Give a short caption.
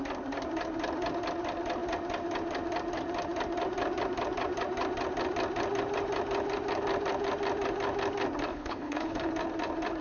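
Electric sewing machine running steadily, its needle stitching through cloth in a fast, even rhythm over a motor whine.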